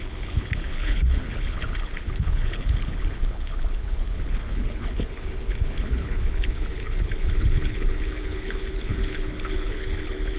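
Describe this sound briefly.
Underwater sound picked up by a camera in a waterproof housing.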